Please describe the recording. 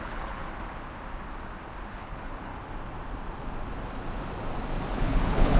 BG SaSc Car Passes Cobble Street Road Medium Speed Berlin
Car Passes Cobble Street Road Medium Speed Berlin
Berlin, Car, Cobble, Medium, Passes, Road, Speed, Street